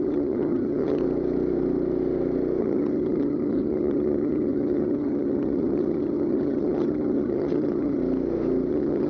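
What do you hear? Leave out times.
Coleman CT200U mini bike's single-cylinder four-stroke engine running at a steady speed as the bike is ridden along.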